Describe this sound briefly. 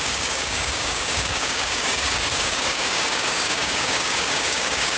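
Steady rain falling on open water and a wet bamboo raft, an even hiss.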